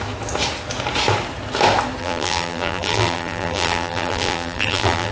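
A hand squeezing and tossing spiced sliced onions in a bowl: soft rustling with irregular knocks of the hand against the bowl, the sharpest just before two seconds in.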